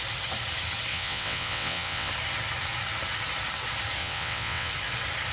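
Minced-meat sauce with onion, ketchup and water sizzling and bubbling in a hot pan as it reduces: a steady hiss, with a steady low hum underneath.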